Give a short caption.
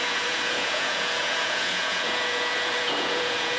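LVL mill machinery running: a steady, even whooshing noise with a faint constant hum, with no separate strokes or changes.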